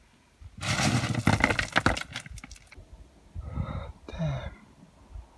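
Loose stones and gravel crunching and clattering underfoot on a scree slope for about two seconds, full of sharp clicks. A short vocal sound follows about three and a half seconds in.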